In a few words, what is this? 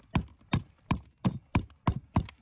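hammer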